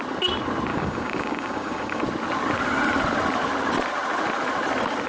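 Motorcycle running at low speed over a rough dirt and brick path, a steady engine and riding noise. There is one sharp knock about half a second in and lighter knocks later.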